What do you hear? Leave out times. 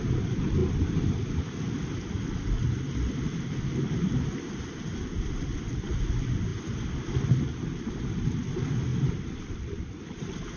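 Gusting wind on the microphone over sea waves washing against a rocky shore.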